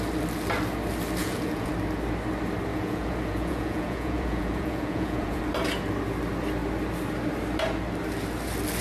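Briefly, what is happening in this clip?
A plastic-wrapped electric plancha grill plate and its lid being handled on a countertop.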